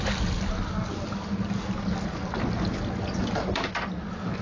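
A fishing boat's engine running steadily with a low hum, with a few sharp knocks, the loudest a little before the end.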